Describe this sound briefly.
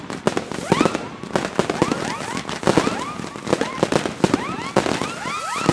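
Daytime fireworks battery firing continuously: rapid cracks and bangs of shots launching and bursting, with short rising whistles.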